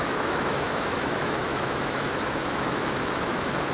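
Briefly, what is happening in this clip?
Propeller aircraft engine running steadily, heard from on board with the rush of air.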